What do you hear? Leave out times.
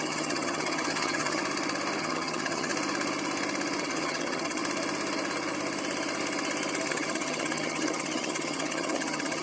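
A small boat's engine chugging steadily, slowly growing fainter as the boat moves off across the water.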